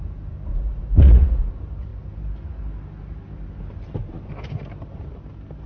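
A single loud thump about a second in, then two lighter knocks a few seconds later, over a steady low workshop rumble.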